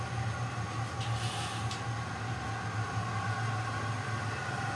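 Steady low hum of a glassblowing studio's running glass furnace and its blowers, with a brief hiss about one and a half seconds in.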